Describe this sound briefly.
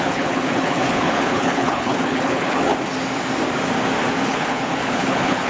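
Daewoo Lynx 210A CNC turning center running under power.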